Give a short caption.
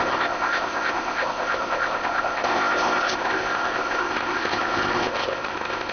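Vertical milling machine running, its spinning face mill cutting across the top of a metal block held in a vise.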